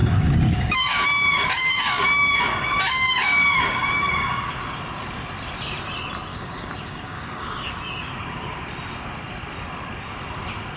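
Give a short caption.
Northern lapwing calling.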